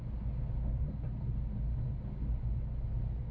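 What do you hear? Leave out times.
Scania P380 dump truck on the move: its diesel engine and road noise make a steady, deep rumble that does not let up.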